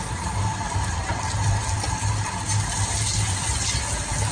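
Butter sizzling faintly as it melts and foams in a hot non-stick pan, over a low steady hum.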